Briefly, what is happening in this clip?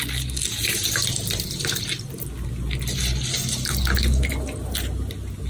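Lemon wedges squeezed by hand over a bowl of soup: wet squishing and crackling of the peel in repeated clusters, with juice dripping into the broth.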